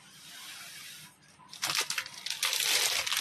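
Clear plastic bag crinkling as hands handle it and pull the instrument out. It begins about two seconds in as a rapid, dense crackle, with only a faint rustle before.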